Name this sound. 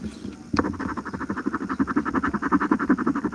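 scratch-off ticket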